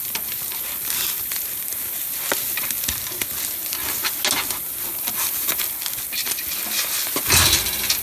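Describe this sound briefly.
Hands working the rope ties off a captured alligator's legs: scattered small clicks, rustles and rope scrapes.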